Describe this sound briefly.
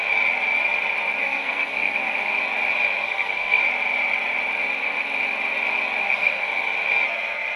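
Homemade acoustic smoker running: a steady, loud buzzing hiss as it drives smoke out of its tubes.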